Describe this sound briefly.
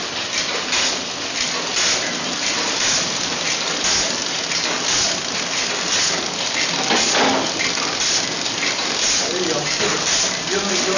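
Pillow-type flow-wrap packaging machine running.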